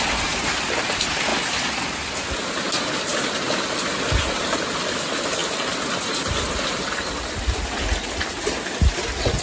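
Rain falling steadily, with scattered single drops ticking close by and a few low thuds.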